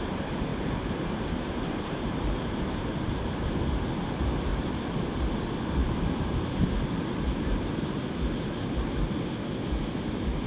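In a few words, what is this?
surf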